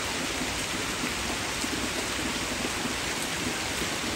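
Steady rain falling on the leaves of persimmon trees: an even hiss with a few faint drop ticks.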